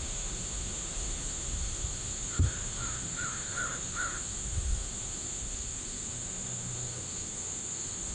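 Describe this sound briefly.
Steady, high-pitched chorus of insects.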